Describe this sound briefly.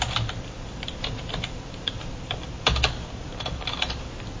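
Computer keyboard typing in short runs of quick keystrokes.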